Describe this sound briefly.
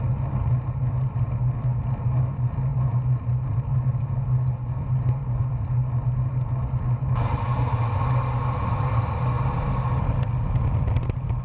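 Wind and tyre noise on a bicycle-mounted GoPro during a fast road descent: a loud, steady rumble.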